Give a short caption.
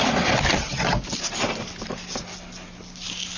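Rustling and knocking of aerial firework shells being handled and turned over in a cardboard box.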